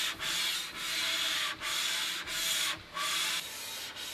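Two welded steel straight edges being hand-lapped against each other with diamond paste: a metal-on-metal rubbing in back-and-forth strokes, each under a second, with a brief dip at every reversal. This is the three-plate method of wearing the surfaces flat. The strokes turn softer and a little quicker near the end.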